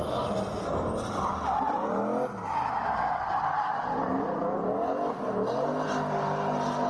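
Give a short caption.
Ford Mustang drift car's engine revving hard, its pitch rising and falling over and over, with the rear tyres spinning and squealing as it slides sideways through a drift.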